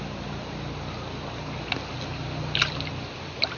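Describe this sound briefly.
Creek water running steadily.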